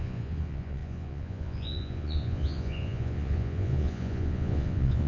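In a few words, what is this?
bird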